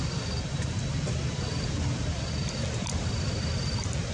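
Steady low outdoor background rumble, with a thin high-pitched tone repeating in short stretches of under a second and a few faint clicks.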